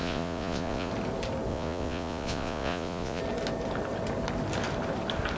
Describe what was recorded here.
During the winter the Samak-san temple is wrapped in large sheets of plastic to protect its aging wooden structure. The night wind moves the wind chimes that hang from the eaves of the main temple. Heavy vehicle sounds sometimes come up the valley from far below.